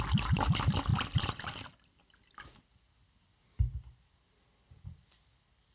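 Liquor pouring from a glass bottle into a plastic cup in quick glugs, stopping about two seconds in. A soft thump follows near four seconds in.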